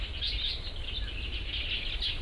林投村, Huxi Township - Birds singing
in the woods, Birds singing, Sound of the waves
Husi Township, 澎20鄉道